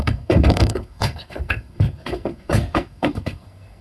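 A football being kicked up repeatedly in keepy-uppies: a run of dull thuds from the ball and feet on wooden decking, spaced about half a second to a second apart, stopping shortly before the end.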